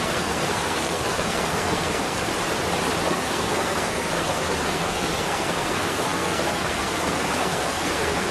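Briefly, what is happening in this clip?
A waterfall running: a steady, unbroken rush of falling water.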